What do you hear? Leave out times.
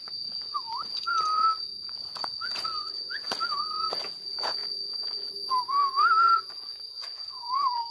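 A man whistling a wavering tune in four short phrases, over a steady high insect drone, with a few sharp clicks.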